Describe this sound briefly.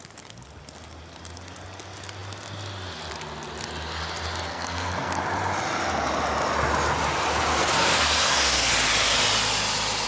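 A motor vehicle passes on a wet road.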